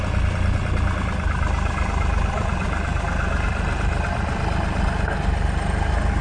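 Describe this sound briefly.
Vintage tractor engine running steadily, with a deep low rumble.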